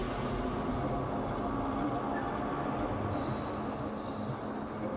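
Steady low rumble of a moving vehicle, with a faint high whine about halfway through.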